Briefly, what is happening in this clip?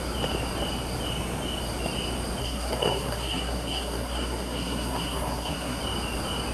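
Night insects chirping.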